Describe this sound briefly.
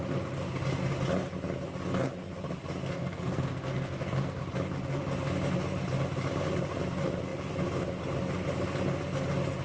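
A cammed LT1 383 stroker V8 idling through its exhaust as it warms up after a cold start at about 28 °F. The idle is steady.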